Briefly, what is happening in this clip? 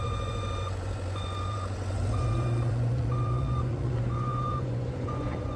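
CAT 262C skid steer loader's diesel engine running as it drives and works the loader, its pitch stepping up and down.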